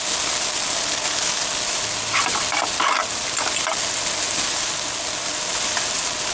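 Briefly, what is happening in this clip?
Starch-coated chicken strips sizzling as they shallow-fry in oil in a frying pan.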